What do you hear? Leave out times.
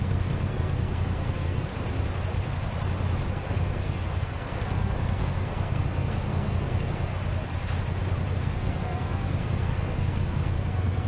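A sightseeing bus running through city traffic: a steady low rumble of engine and road noise.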